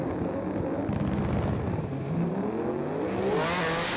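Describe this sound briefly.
Drag-racing car engines revving hard on the startline, pitch swinging up and down again and again.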